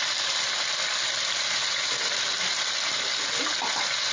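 Onions, garlic and diced tomatoes sizzling in oil in a stainless steel wok: a steady frying hiss with fine crackles.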